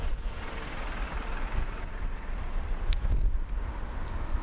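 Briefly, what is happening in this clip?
Road traffic on a two-lane street.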